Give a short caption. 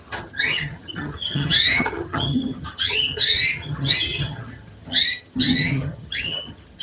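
Small caged finches chirping.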